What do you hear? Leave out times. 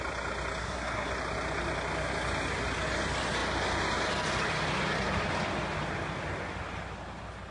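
A vehicle passing on the highway.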